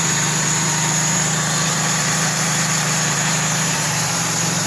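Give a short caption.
Engine of a portable bandsaw sawmill running steadily.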